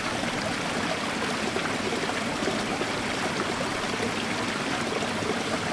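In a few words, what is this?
waterfall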